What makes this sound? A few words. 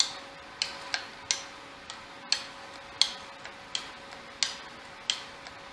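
burnisher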